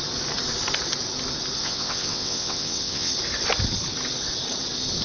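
A bicycle rolling along an asphalt street, with scattered light clicks and rattles, over a steady high-pitched drone of insects.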